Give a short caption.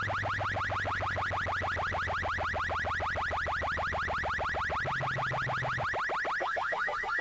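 A test tone played at full volume through a stack of horn loudspeakers on a sound-system cart.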